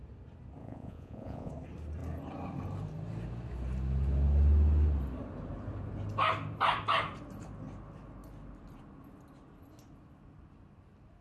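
A Staffordshire Bull Terrier and a Border Terrier puppy play-fighting: low growling that builds and grows louder, then three quick barks in a row a little past the middle.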